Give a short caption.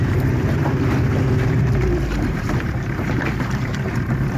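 Small fishing boat's engine running steadily under way, with water rushing along the hull.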